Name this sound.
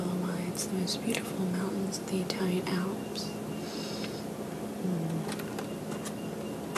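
whispering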